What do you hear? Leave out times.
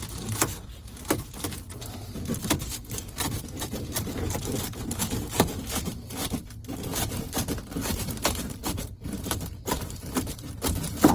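Irregular light knocks, clicks and rustling from hand work trimming back material inside a van.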